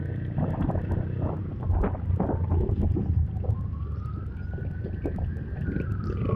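Motorcycle engines running in a steady low rumble with wind noise on the microphone, while a siren wails, slowly rising and falling in pitch about four seconds in.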